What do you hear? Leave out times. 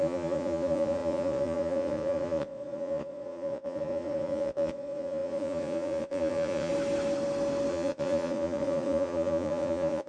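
Electric motor of a knife-sharpening and polishing wheel spinning up with a rising whine.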